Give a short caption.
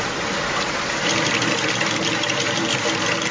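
Heavy rain falling.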